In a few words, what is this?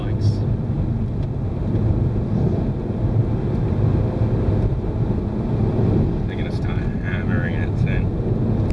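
car engine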